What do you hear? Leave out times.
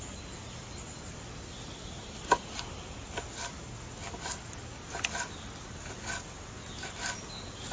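Chef's knife cutting broccoli and red chili on a wooden cutting board: scattered sharp taps of the blade striking the board, some single and some in quick runs of two to four.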